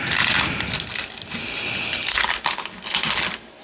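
Foil Pokémon booster-pack wrapper crinkling as it is handled, in several short bursts, then going quiet near the end.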